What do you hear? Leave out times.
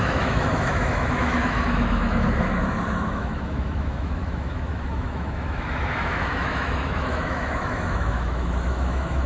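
Street traffic: cars pass one after another, each a swell of tyre and engine noise, over a steady low engine rumble.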